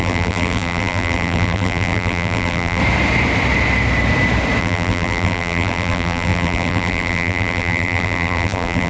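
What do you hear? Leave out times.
Tokaido Shinkansen N700-series train running at speed, heard inside the passenger cabin: a steady low rumble with a faint high whine over it.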